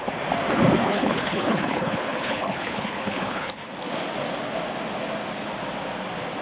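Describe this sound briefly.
Wind rushing over a bicycle-mounted camera's microphone as the bike rolls along, with street traffic underneath.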